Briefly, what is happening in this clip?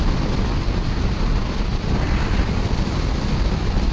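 Loud, steady wind rush on the microphone of a Kawasaki Ninja 650 motorcycle at highway speed, with the bike's engine and road noise underneath.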